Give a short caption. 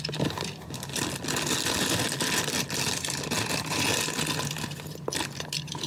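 Plastic wrapping crinkling and rustling.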